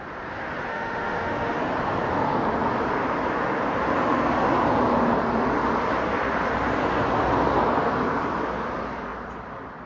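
A passing vehicle's steady rushing noise, swelling from about half a second in, holding loudest through the middle and fading away near the end.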